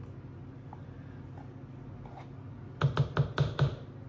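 A quick run of about five sharp knocks about three seconds in: a small spatula tapped against the plastic sour cream tub to shake the sour cream off.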